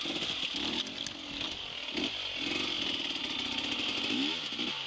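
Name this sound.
dirt bike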